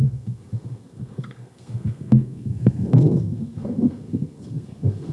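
Congregation sitting down: irregular low thumps and knocks of bodies, chairs and hymnals with shuffling, loudest around the middle and dying away near the end.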